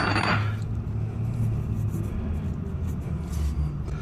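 A steel wrench clinks against metal a few times in the first half second, the sharpest clink about half a second in, as it comes off the chain-adjuster lock nut. A low steady hum follows.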